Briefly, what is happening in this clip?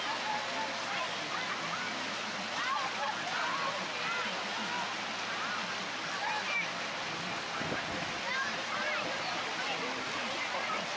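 Steady rush of water pouring over a low concrete weir used as a tubing chute, with faint distant voices and shouts of people in the water.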